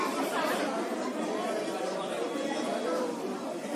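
Chatter of several people talking at once in a room, with overlapping voices and no single clear speaker.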